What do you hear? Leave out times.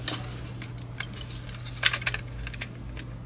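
Irregular small clicks and taps of a screwdriver and gloved hands on the plastic shell of a Logitech G Pro Wireless mouse as it is unscrewed and opened, over a steady low hum.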